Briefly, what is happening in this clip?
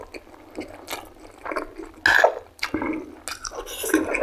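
Close-up chewing of buckwheat and liver cutlets.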